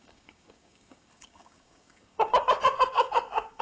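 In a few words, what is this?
laughter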